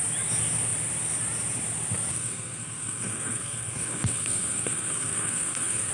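Steady high-pitched insect chorus chirring without a break. A single sharp click comes about four seconds in, with a fainter one about a second and a half later.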